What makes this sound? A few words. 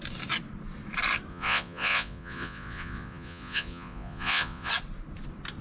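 tuckpointing tool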